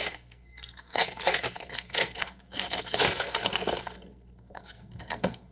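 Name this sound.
food packaging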